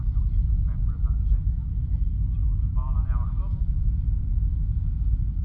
Motorcycle Wheelie World Championship 2018 ... Elvington ... Standing start 1 mile ... open lavalier mics clipped to sandwich box ... very blustery conditions ... positioned just back of the timing line finish ... all sorts of background noise ...